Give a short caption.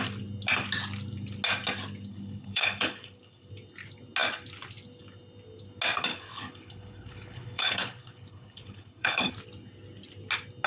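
Two metal spoons clinking against a glass baking dish while tossing cubed raw chicken in an oily spice marinade: irregular sharp clinks, often in quick pairs, with wet stirring between them.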